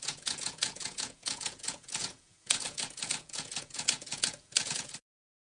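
Typewriter keys typed in quick runs of sharp clacks, with a short pause about halfway through. The typing stops suddenly a little before the end.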